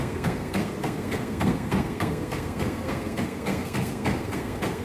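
Feet pounding the deck of a running treadmill, an even beat of about three or four steps a second, over the steady low hum of the treadmill's motor and belt.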